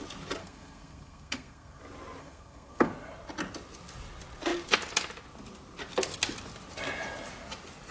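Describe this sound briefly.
Screwdriver working the screws out of the top of a classic Mini's dashboard to free a heater demister vent: faint, scattered small metal clicks and scrapes.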